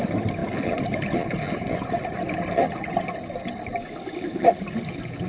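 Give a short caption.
Scuba regulator breathing heard underwater.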